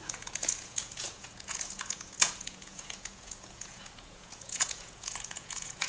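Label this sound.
plastic wrapper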